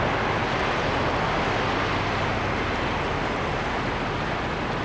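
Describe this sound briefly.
Steady road traffic, cars passing on a busy road.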